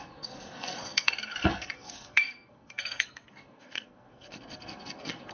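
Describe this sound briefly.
Ginger and garlic being grated on a kitchen grater: runs of quick rasping strokes.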